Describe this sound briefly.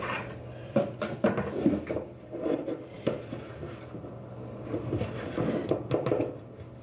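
Wire balloon whisk beating flour into chocolate cake batter in a bowl.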